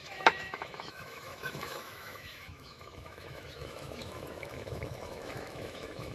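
A single sharp clink of a cooking utensil about half a second in, ringing briefly, then faint low background noise with a few soft ticks.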